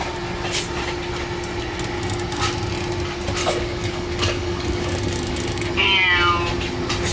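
Domestic cat meowing once, a short falling call about five and a half seconds in, over a steady low hum and scattered faint clicks.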